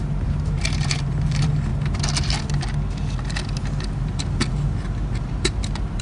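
Hard plastic parts of a Tamiya Mini 4WD car clicking and rattling in the hands as the body is pressed and snapped onto the chassis. There are clusters of quick clicks in the first half, then single clicks spaced out toward the end.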